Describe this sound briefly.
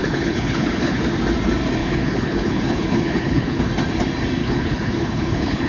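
Empty coal hopper cars rolling past: a steady, continuous low rumble of steel wheels on rail, with a few clicks from the wheel sets.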